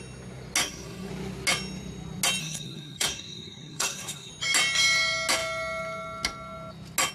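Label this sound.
hammer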